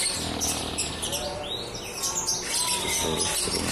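Small birds chirping in quick, high notes, with a few short whistled notes in the middle.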